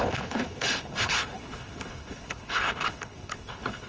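Pages of a paperback coloring book being handled and leafed through: soft paper rustling and light taps, with one sharp tap about a second in the loudest.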